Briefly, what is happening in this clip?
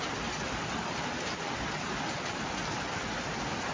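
Heavy rain falling steadily, with runoff streaming off a roof edge and splashing onto potted plants and the wet road.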